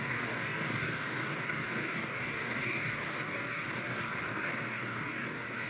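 Audience applauding steadily after a line in a speech.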